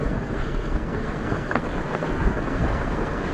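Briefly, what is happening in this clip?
Wind rushing over the microphone and tyre noise while riding an electric fat bike along a packed-snow trail.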